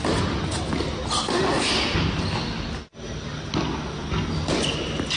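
Tennis rally: sharp pops of the ball coming off racket strings and bouncing on the court, echoing in a large indoor hall, the loudest strike about a second in. The sound cuts out for a moment about two and a half seconds in.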